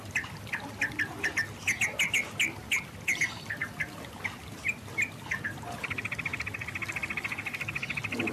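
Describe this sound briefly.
Small birds chirping in the background in rapid, repeated trills.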